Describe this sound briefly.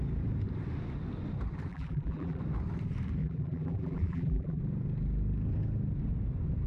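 Small fishing boat's engine running steadily, a loud low rumble.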